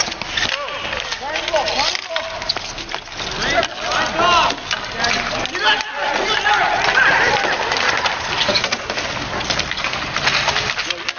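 Street hockey game play: indistinct shouts and calls from players, over repeated sharp clacks of sticks hitting the ball and the asphalt, with running footsteps.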